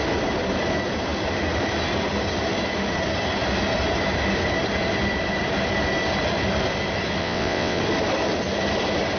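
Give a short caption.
Freight train of loaded coal cars rolling past at a steady speed: a continuous loud rumble and rattle of steel wheels on rail, with steady high-pitched tones ringing over it.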